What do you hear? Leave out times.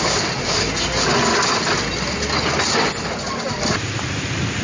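Steady outdoor street noise, a rumbling hiss of traffic and wind, with faint voices.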